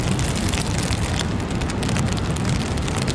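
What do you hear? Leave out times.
Steady outdoor street ambience: a continuous low rumble under an even hiss, with no distinct events.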